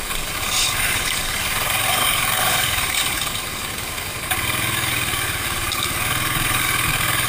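ATV engine running steadily at low revs, its hum firming up about four and a half seconds in.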